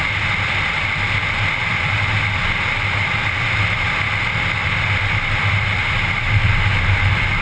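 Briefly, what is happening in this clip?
Steady road and engine noise of a car being driven at speed, heard from inside the cabin, with no change in pace.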